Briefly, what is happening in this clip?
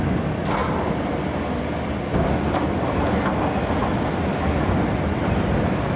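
Liebherr 974 demolition excavator working its demolition tool into the steel wall of a double-walled oil tank: a steady engine and hydraulic drone under load, with grinding and creaking of sheet steel, brief metal squeals and a few sharp clanks.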